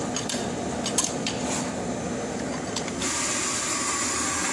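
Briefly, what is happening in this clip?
Automatic cylindrical-cell loading machine at work: a few clicks and clatters.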